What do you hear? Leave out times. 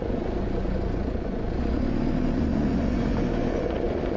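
Nissan Patrol Y61's 3.0-litre four-cylinder turbodiesel running at low revs as the 4x4 crawls up rocks, the engine note rising and falling a little with the throttle.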